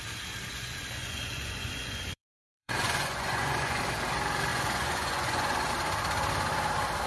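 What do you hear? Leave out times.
Homemade electric drill driven by a Toyota power-steering motor: a few quiet clicks of handling.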